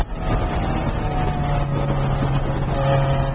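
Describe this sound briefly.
Porsche 968's 3.0-litre four-cylinder engine at track pace, heard from inside the cabin: its pitch climbs under acceleration and falls back several times as the driver lifts off or changes gear, over steady wind and road noise.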